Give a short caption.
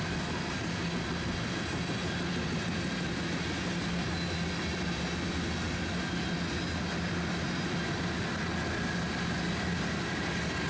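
A freight train's cars rolling past, a loud steady noise of wheels on rail that runs on without a break.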